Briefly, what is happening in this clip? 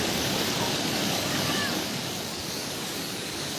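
Waterfall pouring onto rock and into a shallow pool: a steady, loud rush of water.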